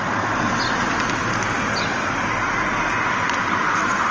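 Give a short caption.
Outdoor ambience.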